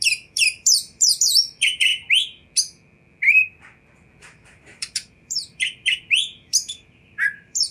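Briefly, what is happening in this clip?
Oriental magpie-robin singing: a fast, varied run of sharp chips and short whistled slides.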